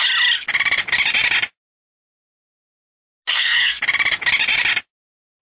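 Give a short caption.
Raccoon calls.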